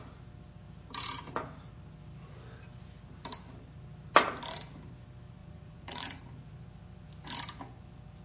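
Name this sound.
ratchet wrench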